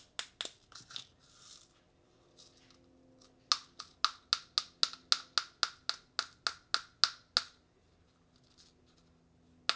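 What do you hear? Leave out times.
Dried red chili peppers being crushed and broken open by hand on a wooden cutting board.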